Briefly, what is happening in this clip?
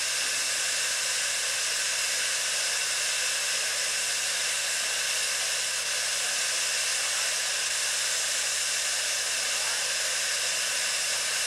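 Steady hiss of steam from a standing narrow-gauge steam locomotive, with a faint low hum beneath.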